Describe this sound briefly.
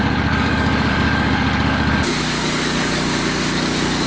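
Wood-Mizer LX150 portable band sawmill running under load, its gas engine steady while the band blade saws through a cherry log.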